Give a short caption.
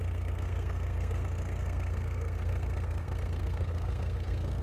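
Engines of vintage crawler tractors running at low, steady parade speed as the machines pass, a continuous deep engine sound.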